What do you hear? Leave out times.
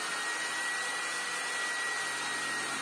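Corded electric jigsaw running at full speed with its blade against the steel tube of a table leg, a loud steady high whine over harsh cutting noise.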